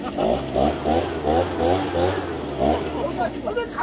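A backpack leaf blower's small two-stroke engine running steadily, under a person's repeated laughter in quick short bursts.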